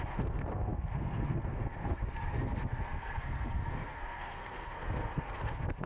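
Wind rushing and buffeting over an action camera's microphone, with road-bike tyre noise on rough asphalt, on a fast descent. The rumble eases briefly about four seconds in, then comes back.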